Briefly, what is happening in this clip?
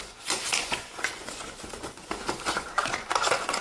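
Cardboard headphone box being opened by hand, its flaps pulled open and the inner card tray slid out: a series of sharp clicks, taps and scrapes of card.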